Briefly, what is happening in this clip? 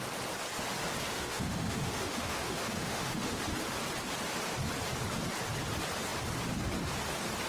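Heavy rain falling steadily in a storm, with low rumbles of thunder coming and going.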